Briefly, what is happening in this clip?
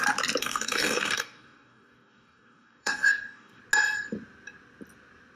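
Steak searing in a hot nonstick frying pan.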